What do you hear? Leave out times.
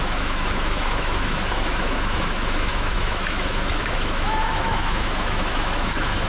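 Small stream flowing: a steady rush of running water.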